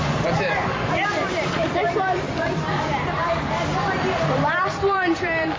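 Indistinct talking and background chatter, with a higher voice calling out near the end over a steady low hum.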